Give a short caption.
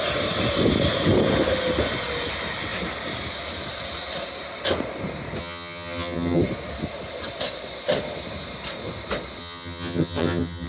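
Electric light-rail tram passing close by, with its wheels running on the rails and a steady high electric whine that slowly fades.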